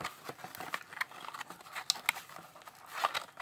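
A cardboard trading-card box being opened by hand: irregular clicks, scrapes and rustles as the lid is worked open and the card inserts inside are pulled out.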